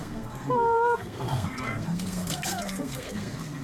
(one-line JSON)
{"title": "Malampa Province, Vanuatu - Kava bar in the evening", "date": "2011-08-08 20:30:00", "description": "Men sitting and drinking Kava, chatting and spitting as they do every evening", "latitude": "-16.32", "longitude": "168.01", "altitude": "23", "timezone": "Pacific/Efate"}